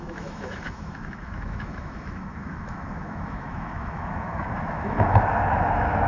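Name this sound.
trolling motor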